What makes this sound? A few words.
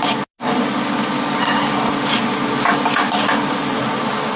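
spoon on wok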